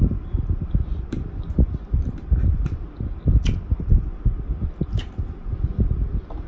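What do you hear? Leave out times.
Chewing a mouthful of fried fish and salad, with a few sharp clicks between bites.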